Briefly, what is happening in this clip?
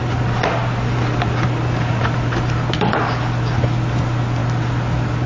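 Handling noise from hands working knitted sock loops on a cardboard-box loom.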